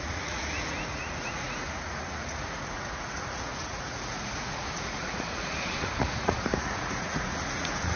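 Melting snow dripping and sifting down from snow-laden pine branches: a steady, rain-like patter of drops. A few soft thumps land about six seconds in and again near the end.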